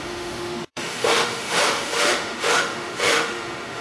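Five short scraping, rasping strokes about half a second apart, following a brief dropout in the sound.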